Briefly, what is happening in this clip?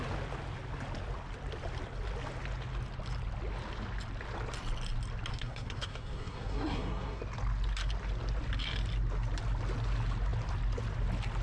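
Small waves lapping and trickling against shoreline rocks.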